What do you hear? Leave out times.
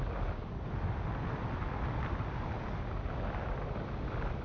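Wind noise on the microphone of a camera flying with a paraglider: a steady low rush with a few brief crackles.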